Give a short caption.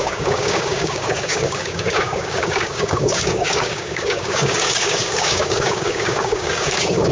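Wind buffeting the microphone over choppy ocean, with water splashing irregularly around a rowed wooden lifeguard surf boat.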